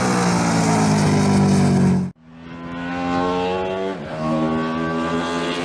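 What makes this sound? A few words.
motorcycle engine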